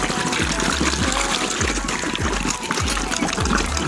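Water splashing and trickling as a crowd of carp, an orange koi among them, churn the surface while feeding on floating pellets.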